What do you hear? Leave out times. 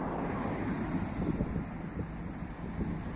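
Street traffic: car and van engines running nearby, a steady low hum that swells and fades as vehicles move.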